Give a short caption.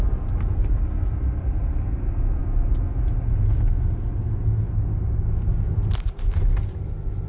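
Low, steady road and drivetrain rumble inside the cabin of a 2021 Audi Q7 on the move, with a few scattered light clicks.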